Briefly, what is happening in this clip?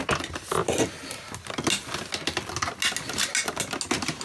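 Irregular plastic clicks, knocks and scrapes as a Hoover PurePower Enigma vacuum cleaner's hose is fitted back onto the machine by hand.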